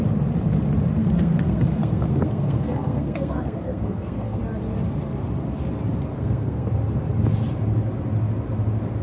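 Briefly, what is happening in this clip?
Wire shopping cart rolling over a concrete store floor: a steady low rumble with a few sharp clicks and rattles, and muffled voices in the background.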